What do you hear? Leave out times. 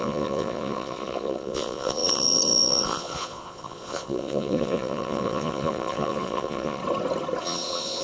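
Scuba diver breathing through a regulator underwater.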